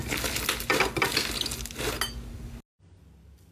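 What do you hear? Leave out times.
Hands pressing and kneading soft, airy slime, giving a dense, irregular run of crackling pops and clicks.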